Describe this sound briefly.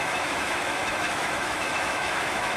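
Antique steam-driven veneer mill running, a loud, steady mechanical clatter and rumble of the mill working without a break.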